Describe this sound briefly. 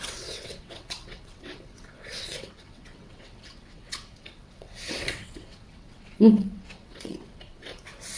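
Close chewing and biting of a pancake roll filled with raw green onion stalks and fried bean sauce, with short crisp crunches and mouth sounds.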